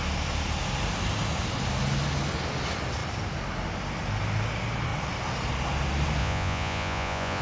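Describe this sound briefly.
An Izu-Hakone Railway Sunzu Line electric train passing close by, wheels clattering over the rail joints.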